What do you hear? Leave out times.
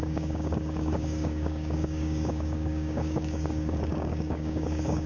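Small motorboat's engine running steadily at cruising speed under way, holding one even pitch, with wind buffeting the microphone.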